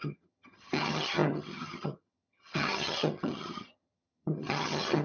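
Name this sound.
hand plane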